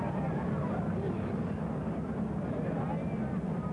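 Voices of a group of people talking and calling over a steady low rumble.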